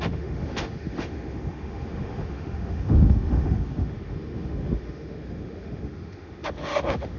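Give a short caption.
Wind buffeting the microphone, heard as an uneven low rumble with occasional clicks.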